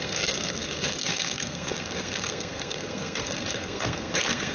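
Plastic zip-lock bag crinkling in the hands as it is sealed and handled, with a few sharper crackles of packaging near the end.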